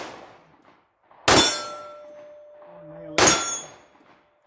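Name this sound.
pistol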